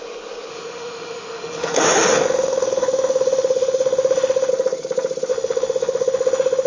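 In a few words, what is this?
vortex mixer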